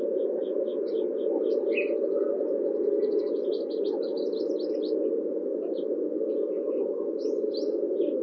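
Small birds chirping: many short, high notes, some in quick runs, over a steady low background rumble.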